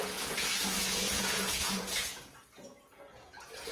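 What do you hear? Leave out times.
Water gushing under mains pressure out of the open valve bodies of a Moen deck-mounted Roman tub filler, its cartridges removed, and splashing over the tub deck as the supply lines are flushed.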